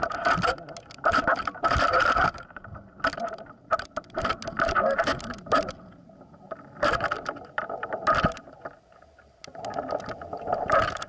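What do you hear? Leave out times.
Action camera in its underwater housing hanging on a fishing line, picking up a dense run of irregular knocks and rattles over a droning hum that comes and goes.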